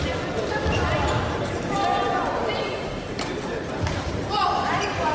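Badminton rackets striking the shuttlecock with sharp cracks, and shoes squeaking on the court mat during a rally, echoing in a large sports hall over background voices.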